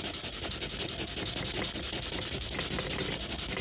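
Sanding stick rubbed rapidly back and forth over a small painted part, a dense run of quick scratching strokes that stops abruptly near the end.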